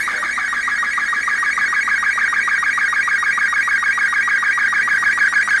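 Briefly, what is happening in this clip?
Slow-scan television (SSTV) picture signal played through a CB receiver's speaker.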